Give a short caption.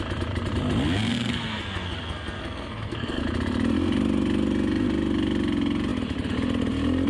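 Dirt bike engines chugging at low revs on a steep rocky climb. The revs rise and fall in short throttle bursts a few times.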